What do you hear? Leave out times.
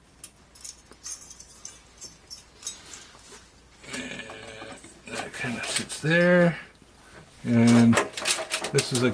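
Light metallic clicks and rattles from an aluminium CPU heatsink and its spring-loaded clip being handled and fitted, with a man's voice heard a few times between.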